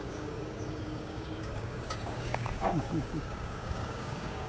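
Railroad crossing gate mechanism humming as the gate arm rises to vertical, the hum stopping about one and a half seconds in. A couple of clicks follow, then a brief cluster of falling squeaks.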